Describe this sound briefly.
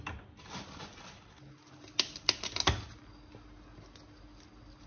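Kitchen food-preparation sounds: utensils and containers handled in scattered clicks and knocks.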